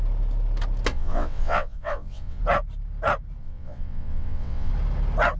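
A corgi barking repeatedly inside a truck cab, about six short barks in the first half and another near the end, over the steady low hum of the Peterbilt 379's idling diesel engine.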